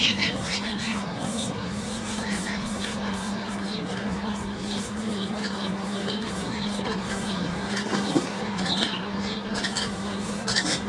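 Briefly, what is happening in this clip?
Birds chirping now and then over a steady low hum.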